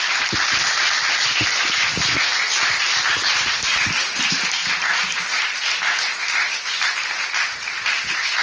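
Audience applauding after a spoken-word performance: dense clapping that slowly thins out and fades. A few dull low thumps sound in the first half.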